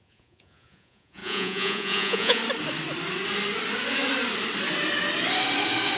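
A loud burst of many voices at once, a mass shout or roar from a choir, begins suddenly about one and a half seconds in and holds for about five seconds. Before it, near silence.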